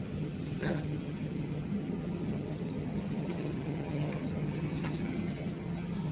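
A helicopter's engine and rotors running close by: a loud, steady rumble. A brief high squeak comes about half a second in.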